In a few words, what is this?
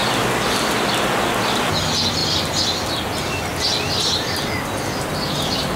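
birds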